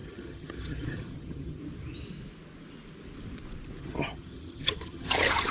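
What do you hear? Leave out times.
Small creek water trickling steadily.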